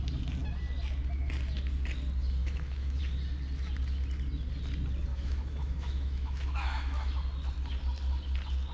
Pfaueninsel, Berlin - screams
peacocks, chickens, steps